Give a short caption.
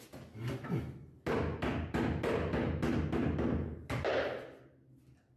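Hand work on an adjustable door frame: scattered clicks.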